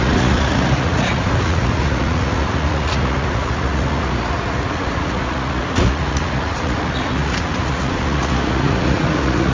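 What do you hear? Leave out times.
Street traffic: vehicles driving past, with a steady low engine hum.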